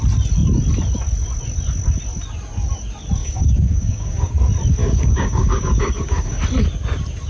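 Great Pyrenees dog giving low-pitched vocal sounds in uneven bouts, with a short rising call about six and a half seconds in.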